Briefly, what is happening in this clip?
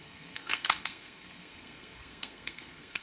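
Scattered light clicks, taps and rustles from handling and opening a pack of new connecting-rod bearing inserts by hand.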